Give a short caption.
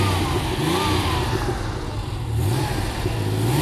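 Porsche 964 Turbo's air-cooled, turbocharged flat-six, heard from inside the cabin, revving hard.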